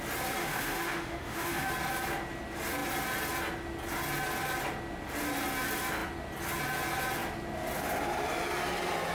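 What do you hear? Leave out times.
EXILE Spyder II direct-to-screen inkjet printer running a print.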